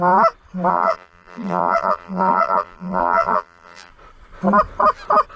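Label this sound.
goose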